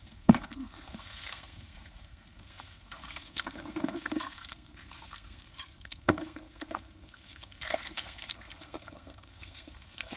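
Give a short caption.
Muddy water sloshing and pouring as a ditch is bailed out with buckets.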